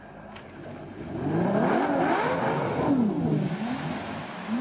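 Boat engine revving under hard throttle, its pitch swinging up and down a couple of times. It starts fairly quiet and gets much louder from about one and a half seconds in.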